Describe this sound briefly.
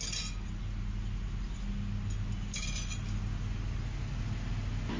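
Hand work on a car's charge piping.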